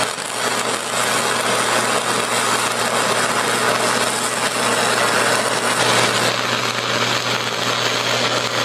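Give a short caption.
Stick-welding arc from a 1/8 inch 6011 electrode at 225 A, DC electrode positive, crackling and hissing steadily as it melts and gouges through 3/8 inch steel plate in an arc-cutting attempt.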